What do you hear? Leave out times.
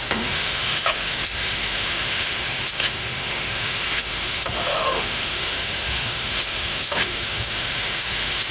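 Meat and chopped onion, bell pepper and celery sizzling steadily in a frying pan as they are stirred. A utensil scrapes and clicks against the pan now and then.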